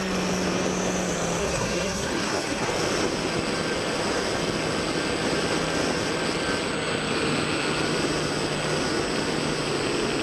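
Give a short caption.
Small electric RC plane's motor and propeller droning in flight.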